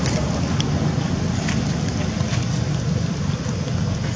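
Baby macaque giving two short, arched coo calls in quick succession right at the start, over a steady background hiss with a few faint clicks.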